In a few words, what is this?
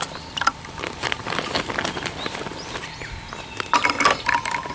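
pouring water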